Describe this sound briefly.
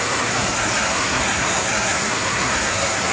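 A steady, even rushing noise.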